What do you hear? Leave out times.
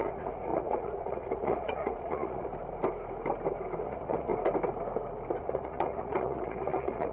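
Disc harrow working soil behind a UTB Universal DT445 tractor: a continuous rattle and scrape of clods and earth against the steel discs and frame, full of sharp knocks, over the tractor's diesel running.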